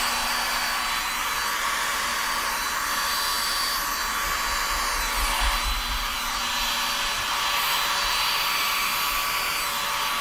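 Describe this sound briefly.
Revlon handheld hair dryer running steadily on its cool, high setting.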